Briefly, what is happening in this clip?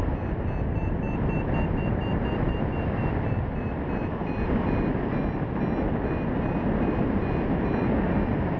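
Loud wind rushing over the microphone of a paraglider in flight.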